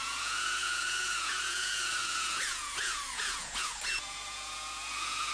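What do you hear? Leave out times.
Brushless motors and propellers of a tiny Emax Tinyhawk II FPV whoop drone whining as it hovers low.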